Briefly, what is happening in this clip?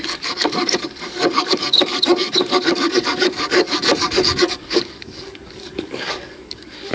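The saw blade of a Victorinox RangerGrip 130 mm pocket knife cutting through a wooden pole in quick back-and-forth strokes.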